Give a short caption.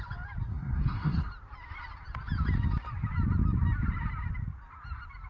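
Large mixed flocks of snow geese and greater white-fronted geese calling in flight overhead.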